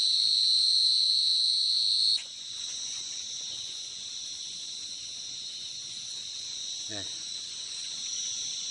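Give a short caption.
Dense chorus of field crickets calling at night, a steady high trilling.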